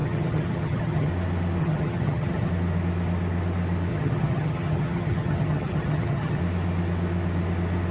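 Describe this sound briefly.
Steady low mechanical hum from a MARC bilevel commuter train standing at the platform.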